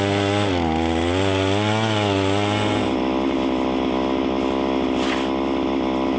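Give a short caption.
Gas-powered Eskimo ice auger engine running at high revs while its 10-inch bit bores through lake ice.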